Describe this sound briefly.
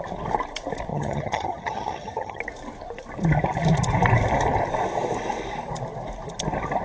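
Scuba diver's regulator breathing underwater.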